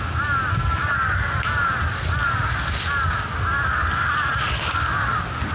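Birds calling over and over outdoors, short arched notes repeating about twice a second, over a steady low rumble.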